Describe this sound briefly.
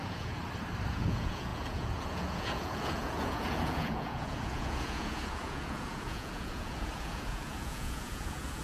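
Road traffic passing on a rain-soaked road: a steady hiss of tyres on wet pavement mixed with car engines.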